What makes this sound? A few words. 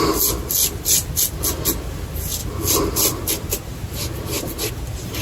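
safety razor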